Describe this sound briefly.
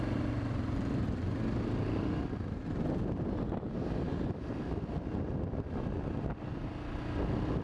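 Yamaha XT600 2KF's single-cylinder four-stroke engine running steadily under way, recorded on board the moving motorcycle.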